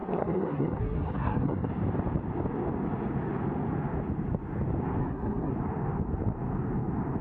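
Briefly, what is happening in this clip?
Boeing 777 twin-engine widebody jet climbing out after takeoff, its engines at takeoff thrust making a steady, loud roar with a deep rumble and a faint steady hum underneath.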